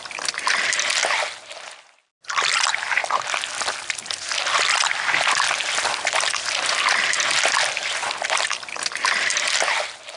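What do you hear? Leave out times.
Water trickling and splashing in a dense patter of small drips.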